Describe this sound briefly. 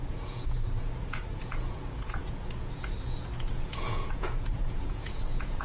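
Light clicks and scrapes of a small screwdriver working the set screw on a spinning reel's rotor, with handling of the metal reel parts.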